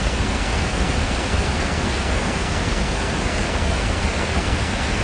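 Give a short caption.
Waterfall's steady rush of falling water, an even, unbroken noise heaviest in the low end.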